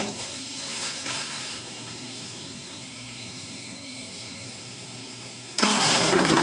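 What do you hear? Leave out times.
Electric snow-ice shaver shaving a flavoured ice block.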